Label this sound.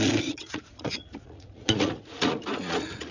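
tool handling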